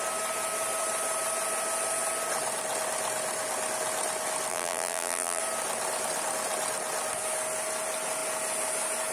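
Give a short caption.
Two vacuum cleaners running with a steady whine and rushing air, powering a brick-built Lego inline-four vacuum engine whose crankshaft spins as it runs.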